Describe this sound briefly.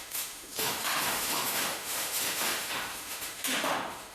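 Plastic sheeting and loose debris rustling and crinkling under a German shepherd's paws and nose as it searches through the litter.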